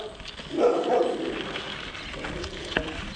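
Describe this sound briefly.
A dog barking loudly in a few bouts.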